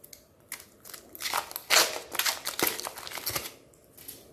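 Foil wrapper crinkling and crackling as it is peeled by hand off an umbrella-shaped ice cream bar, a dense run of crackles loudest in the middle that thins out to a few near the end.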